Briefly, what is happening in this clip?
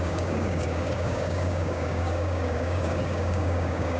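Bobcat compact track loader's diesel engine running steadily under load as the machine pushes through brush.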